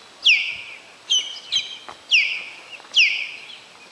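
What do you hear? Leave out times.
Ospreys calling.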